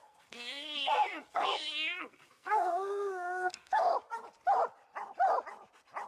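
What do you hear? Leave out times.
Coonhounds barking treed at the base of a tree.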